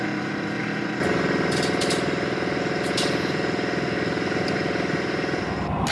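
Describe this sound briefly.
An air-powered rivet tool setting rivets in an aluminum pickup roof panel.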